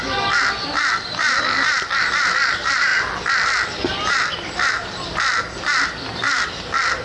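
Jungle crows cawing in a steady run of calls, about two a second, as they mob a wild cat.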